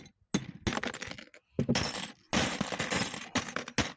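Window-glass shards being crushed with a pounder in a bucket: a quick run of crunching, clinking strokes of breaking glass that stops a little before the end.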